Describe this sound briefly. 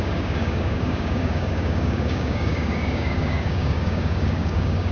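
Steady low mechanical drone of running machinery, an unbroken hum with no rise or fall.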